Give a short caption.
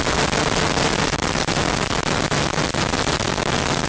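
Onboard sound of a Lambretta race scooter's two-stroke engine at racing speed.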